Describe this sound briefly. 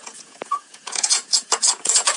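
Pine boards scraping and knocking against steel bar clamps and the workbench as they are pushed and shifted into line for edge-gluing. The scraping comes in several bursts of rapid scratchy clicking, with single knocks in between.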